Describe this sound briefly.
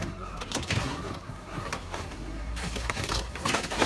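CASE 721F wheel loader's diesel engine running under load while its grapple crushes and tears a scrap car.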